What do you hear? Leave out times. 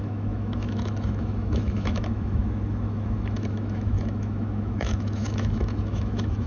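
Light clicks and taps from a plastic DVD case being handled.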